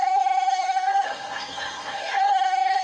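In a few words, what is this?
model train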